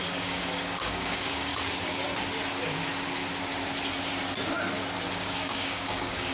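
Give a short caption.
A steel ladle scooping curry and knocking against a large steel serving platter.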